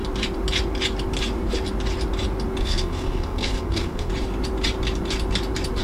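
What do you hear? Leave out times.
The machined metal end cap of a Miniware ES15S electric screwdriver being unscrewed by hand on its fine thread.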